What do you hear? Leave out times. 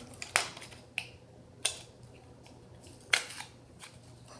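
Small cardboard mascara box being handled and worked open by hand: a string of irregular sharp crackles and taps.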